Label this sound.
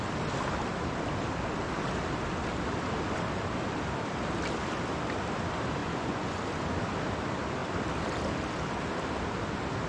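river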